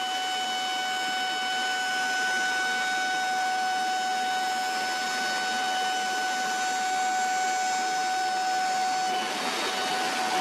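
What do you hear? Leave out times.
A dam's discharge warning siren sounding one steady tone over the rush of water from the spillway gates.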